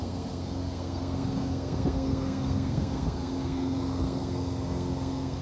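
Steady engine drone, a low hum holding one pitch throughout.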